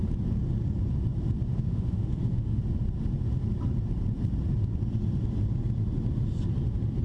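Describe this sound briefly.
Cabin noise of a Boeing 777-300ER on final approach: a steady low roar of airflow and its GE90-115B engines.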